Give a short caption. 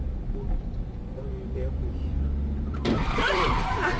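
Low rumble of a car's engine and road noise heard from inside the car.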